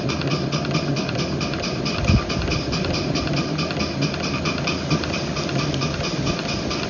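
Maxitrak 1-inch-scale Burrell live-steam traction engine running, its single cylinder giving quick, even exhaust beats, about five a second, over a steady steam hiss and the clatter of the valve gear. There is one low thump about two seconds in.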